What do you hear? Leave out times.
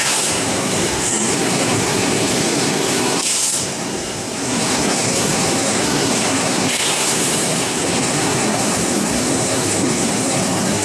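Paper mill machinery running with a loud, steady rumble and hum.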